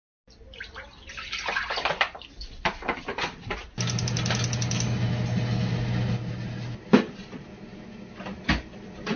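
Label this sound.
dishes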